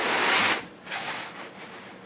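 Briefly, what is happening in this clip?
Cardboard box and foam packing inserts scraping and rustling as a boxed all-in-one computer is slid and worked out of its carton, in several long swells with a few sharp knocks.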